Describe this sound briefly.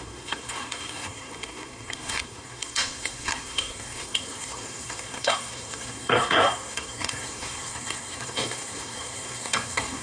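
A utensil stirring food that sizzles in a frying pan, with scattered clicks and knocks of metal on the pan over a steady sizzle.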